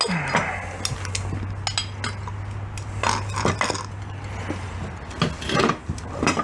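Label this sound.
cut-off tool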